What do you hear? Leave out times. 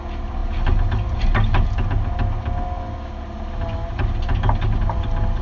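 Mini excavator heard from inside its cab while digging: the diesel engine runs under load with a low rumble and steady whining tones that swell and fade.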